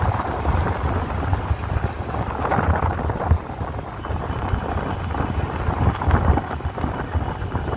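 Wind rushing and rumbling over the microphone of a phone mounted on a moving road bicycle.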